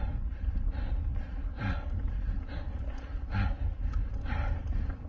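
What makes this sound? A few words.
breathing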